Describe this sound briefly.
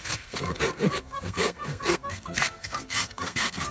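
Hand saw cutting through the base of a green bamboo stalk: a run of quick, even back-and-forth rasping strokes.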